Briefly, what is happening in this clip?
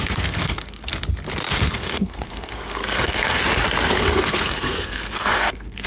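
A few light taps as a cardboard gift box is handled.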